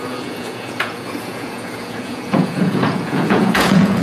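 A kitten pawing at a wooden door with a glass pane: a light tap about a second in, then a run of knocks and rattling thumps against the door, the sharpest knock near the end.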